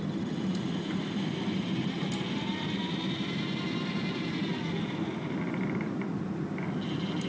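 SCORBOT-ER4u robot arm's joint motors whining faintly as the arm swings across and lowers its gripper, a high steady whine lasting about five seconds with one small click partway through. A second, shorter whine comes near the end as the gripper reaches the cube.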